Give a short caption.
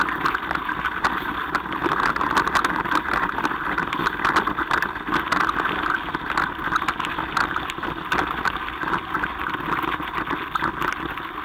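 Mountain bike riding over a loose gravel track, heard from a bike-mounted camera: a steady rushing noise from tyres and air, with many small clicks and knocks from the bumps.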